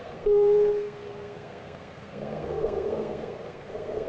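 Pitched tones on an experimental film soundtrack: a sudden loud held note about half a second in that fades within a second, then a wavering cluster of humming tones from about halfway through.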